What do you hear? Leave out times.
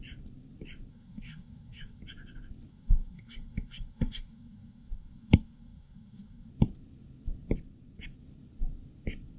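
Stylus nib tapping and stroking on an iPad Pro's glass screen.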